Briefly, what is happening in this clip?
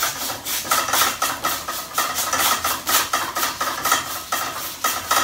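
Wide two-inch brush scrubbing watery acrylic paint onto a stretched canvas.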